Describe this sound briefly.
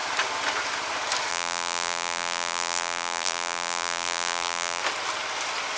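Homemade karakat all-terrain vehicle's Lifan 15 hp engine running steadily.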